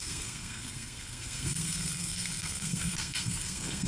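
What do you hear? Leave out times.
Vegetables sizzling steadily in a pan on a gas stove.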